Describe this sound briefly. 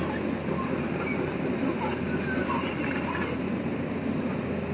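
Hitachi Zaxis 220 crawler excavator travelling, its diesel engine running steadily under the rolling of its steel tracks.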